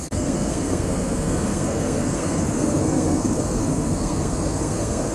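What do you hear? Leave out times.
Firefighting helicopter flying low overhead, its rotor and engine a steady drone, with a steady high hiss alongside.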